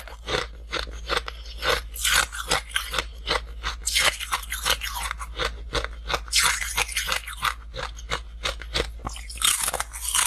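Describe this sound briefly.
Close-miked crunching of hard ice being bitten and chewed: a long pink ice stick cracking between the teeth, heard as many sharp crunches in quick succession, in clusters with short pauses between bites.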